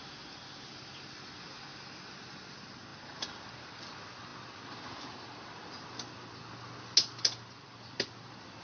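Metal frame and latch clicks of a folding three-wheel electric scooter being folded by hand: one faint click about three and a half seconds in, then three sharper clacks near the end.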